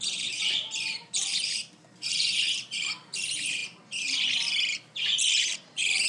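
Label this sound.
budgerigar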